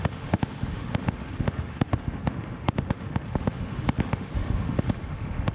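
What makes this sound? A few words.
fireworks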